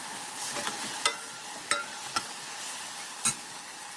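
Tomato-onion masala sizzling in a stainless steel pot as a steel spoon stirs it, the spoon clinking against the pot about six times. The sound cuts out for an instant near the end.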